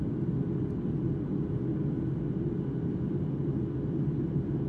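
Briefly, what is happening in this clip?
Jet airliner cabin noise in flight: a steady, unbroken roar of engines and airflow, mostly low, with a faint steady hum running through it.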